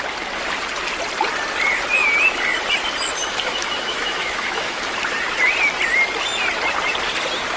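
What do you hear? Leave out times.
Shallow woodland stream running over rocks: a steady rushing and trickling of water.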